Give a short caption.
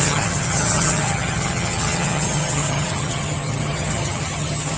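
Motor vehicle engine running with a steady low hum and road noise.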